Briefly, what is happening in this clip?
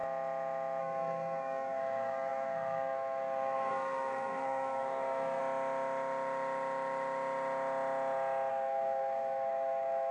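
Home-built pulse motor running at low speed, giving a loud, steady, pitched whine with many overtones as its coil is pulsed.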